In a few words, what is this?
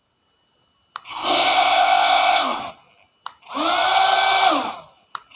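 vacuum motor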